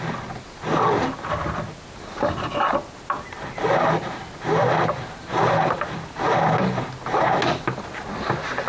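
Rope being hauled tight through a trucker's hitch over a boat hull, rasping and rubbing with each pull, about one pull a second.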